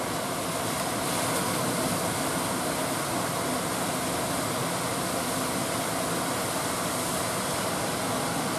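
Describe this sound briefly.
Steady roar of heavy surf breaking and churning.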